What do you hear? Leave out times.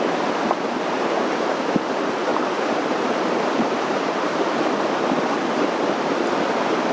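Steady rushing of a mountain stream running fast over rocks.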